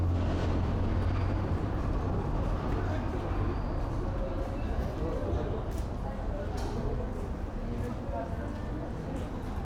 Poznań, Jerzyce district, Rialto Cinema - people leaving the cinema after the show
late evening, wet ambience in front of the cinema, spectators leaving the building, everybody in great mood after watching the last Woody Allen movie. the employees are closing the cinema.